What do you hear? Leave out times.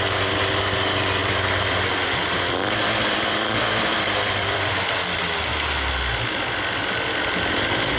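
1990s 30 hp Evinrude two-cylinder two-stroke outboard running steadily after a cold start.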